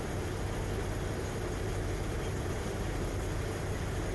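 Peterbilt semi-truck's diesel engine idling with a steady low rumble, heard from inside the cab.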